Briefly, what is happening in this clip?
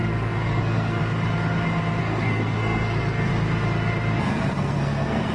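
Diesel engine of a John Deere row-crop tractor running steadily while it moves a large planter at low speed.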